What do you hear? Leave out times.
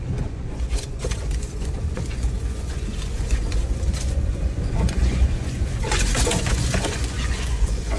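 Jeep driving slowly over a rough dirt trail: a steady low engine and drivetrain rumble with scattered knocks, rattles and scrapes.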